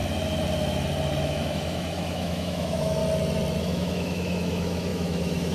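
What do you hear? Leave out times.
Kubota L5018 tractor's four-cylinder diesel engine running steadily under load while tilling a rice paddy, growing gradually louder as it comes closer.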